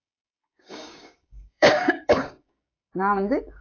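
A person coughs twice in quick succession, about half a second apart, after a short breath in.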